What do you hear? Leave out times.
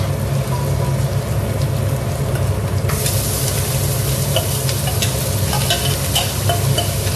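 Onions and chicken pieces sizzling in oil in a stainless steel pot, with a metal spoon scraping and clinking against the pot as they are stirred.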